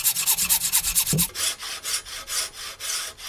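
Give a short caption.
Hand sawing with a narrow-bladed wooden frame saw.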